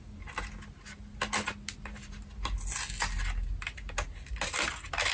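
Irregular light clicks, taps and rustles of a small cosmetics box being handled and searched: the packaging of a lip liner pencil, with a small pencil sharpener loose inside. A few sharper clicks stand out about a second in and again near the end.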